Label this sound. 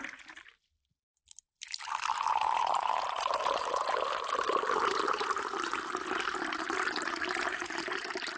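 tea pouring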